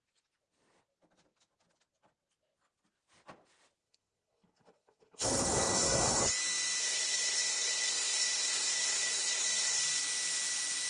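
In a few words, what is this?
drill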